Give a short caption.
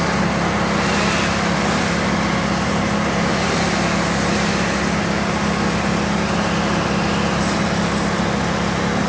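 A large work-vehicle engine running steadily at constant speed: a low, even drone that does not rise or fall.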